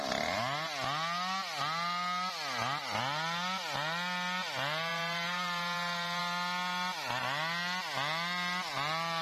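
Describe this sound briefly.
A Stihl MS 382 two-stroke chainsaw cutting into a mahogany trunk at high speed. Its engine note dips and recovers many times.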